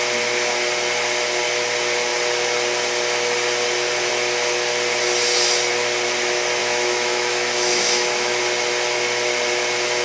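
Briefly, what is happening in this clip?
Steady hum with several fixed tones over an even hiss.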